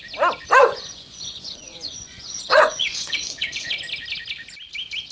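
Background birdsong of rapid, high chirping that grows steadier after a few seconds. Three short, louder animal calls come about half a second, nearly a second and almost three seconds in.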